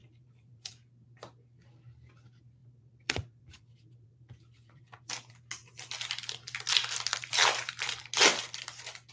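A few light clicks of trading cards being handled, then, about five and a half seconds in, a foil trading-card pack wrapper being torn open and crinkled for about four seconds.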